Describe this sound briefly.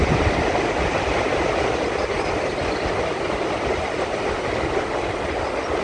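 Atlantic surf washing onto the shore as a steady rush, with wind buffeting the microphone in low gusts.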